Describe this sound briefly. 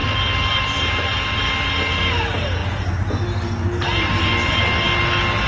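A 12V electric linear actuator (16-inch stroke, 800-pound, Progressive Automation) moving a tractor powerlift step with a person standing on it, its motor giving a steady whine over a low hum.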